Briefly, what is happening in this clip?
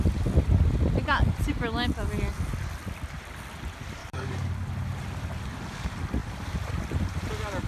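Strong wind buffeting the microphone in gusts, with small waves lapping at the shoreline underneath.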